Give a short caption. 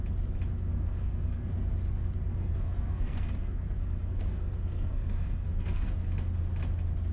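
ADL Enviro400 double-decker bus engine running under a heavy low rumble.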